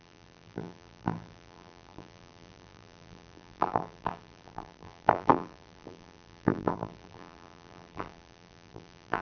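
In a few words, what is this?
roasting pan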